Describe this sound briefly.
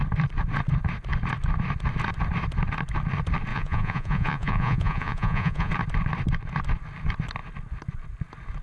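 Loud rumbling, rattling handling noise from a hand-carried camera moving across the plaza.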